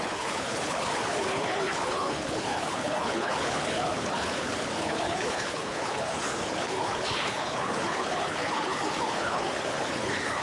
Bains de la motta, Fribourg - Swimming Pool during summer in Switzerland (Fribourg, Bains de la Motta)
Outside swimming pool in Switzerland during summer, voices, water sounds, splash and people swimming.
Recorded by an ORTF setup Schoeps CCM4 x 2
On Sound Devices 633
Recorded on 27th of June 2018
GPS: 46,80236244801847 / 7,159108892044742
27 June 2018, 12:00